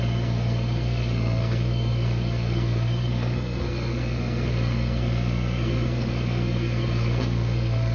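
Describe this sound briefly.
JCB 3DX backhoe loader's 49 hp diesel engine running steadily, with a constant low engine tone.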